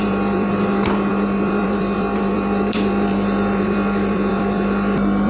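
Steady low electrical hum with three faint, sharp metallic clicks from a screwdriver working a screw on the underside of a tipped-over sewing machine.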